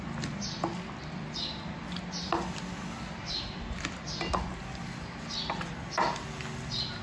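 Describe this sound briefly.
Two wooden spoons tossing shredded green papaya salad in a ceramic bowl: irregular knocks and clinks of wood against the bowl, over a low steady hum.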